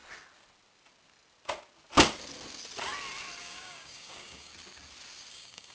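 A rubber party balloon bursting with a single sharp bang about one and a half seconds in, with a fainter click half a second before it.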